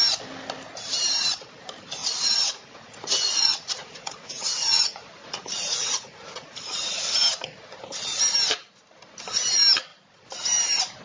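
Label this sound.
power drill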